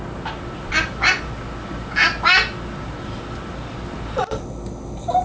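A voice imitating a duck, "quack quack", said twice in quick pairs after one faint first call.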